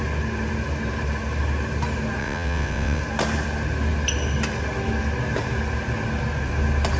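Badminton rally: about five sharp racquet hits on the shuttlecock, a second or two apart, with short squeaks of shoes on the court floor. Under it runs a steady low mechanical hum.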